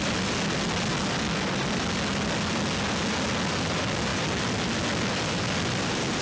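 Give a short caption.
Mascletà firecrackers (masclets and trons) going off in one unbroken, very loud barrage that blends into a continuous roar of detonations.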